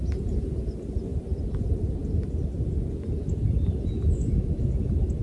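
Low, steady outdoor rumble, with a few faint scattered ticks.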